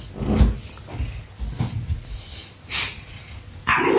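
Maine Coon cat sniffing and snuffling right at the microphone in short noisy puffs, with a brief meow that rises and falls near the end.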